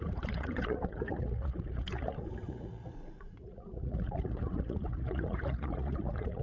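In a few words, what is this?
scuba bubbles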